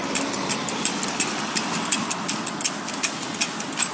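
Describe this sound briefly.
Kick scooter rolling over pavement.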